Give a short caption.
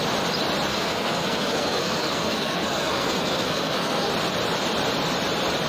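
Waterfall pouring down a rock face: a steady, even rush of falling water.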